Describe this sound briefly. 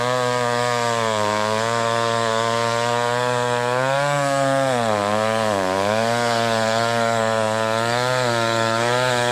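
Kioritz Echo CS-315 two-stroke chainsaw cutting through a log at full throttle, its engine note wavering as it bogs and recovers under load.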